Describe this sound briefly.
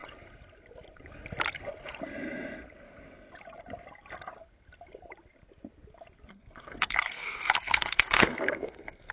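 Water heard through a camera's underwater housing while snorkeling.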